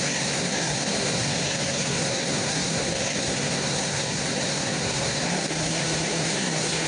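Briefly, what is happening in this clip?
Motor-driven Delco-Remy car alternator used as a stick welder, running steadily with a constant hum whose note shifts slightly several times, with the stick-welding arc burning on steel pipe at times.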